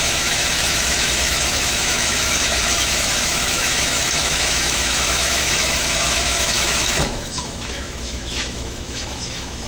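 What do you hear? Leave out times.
Oil sizzling steadily around ground pork and potato omelette patties frying in a nonstick pan.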